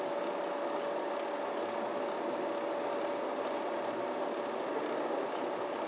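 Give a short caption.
Film projector running.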